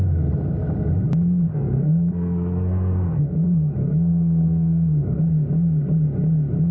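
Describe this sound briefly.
Honda CRF motorcycle engine running on the move, its pitch repeatedly rising and falling with the throttle between steadier stretches, with two brief harder surges.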